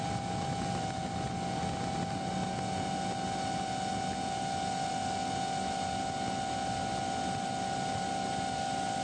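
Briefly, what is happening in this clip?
A 3-inch FPV racing drone's brushless motors and propellers whine steadily in flight, heard up close from the camera on the drone itself.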